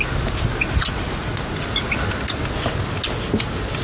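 Irregular light clicks and taps from hands and a cleaver handling raw meat and herbs at a wooden cutting board, the loudest about a second in and just after three seconds, over a low steady background.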